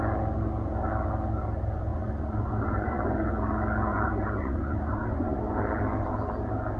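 Steady low engine drone with an even hum.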